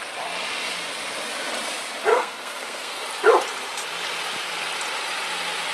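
A dog barks twice, about a second apart, over the low steady sound of a car creeping along a snowy driveway.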